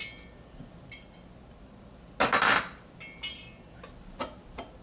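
A metal utensil clinking and scraping in a stainless steel mixing bowl as mashed bananas are stirred together with oats for cookie dough. There are scattered light clinks, with one louder cluster of knocks and scrapes about two and a half seconds in.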